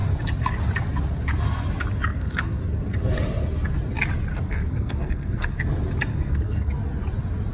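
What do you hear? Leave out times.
Giant panda crunching and chewing a piece of carrot close to the microphone.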